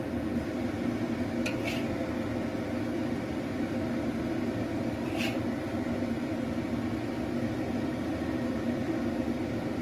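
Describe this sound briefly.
Metal spatula tapping and scraping against a ceramic plate while stir-fried vegetables are served onto it: a few single clicks.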